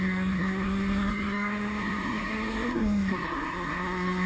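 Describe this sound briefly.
Toyota MR2 (AW11) race car's 4A-GE four-cylinder twin-cam engine, heard from inside the stripped cabin, running hard under load.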